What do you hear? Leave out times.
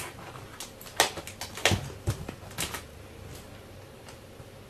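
Cat clawing and pawing at a cardboard box.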